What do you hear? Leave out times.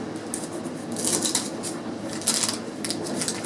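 Wax-paper wrapper of a 1988 Fleer baseball card pack crinkling and tearing as it is opened by hand, in a series of short crackly rustles.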